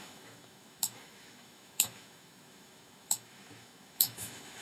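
Computer mouse clicking: four quiet single clicks, about a second apart, with near silence between them.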